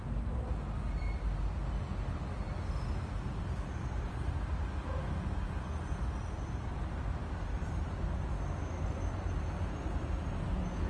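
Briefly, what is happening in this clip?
A vehicle engine running with a steady low rumble that holds unchanged throughout.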